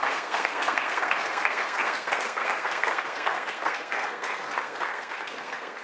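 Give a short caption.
Audience applauding.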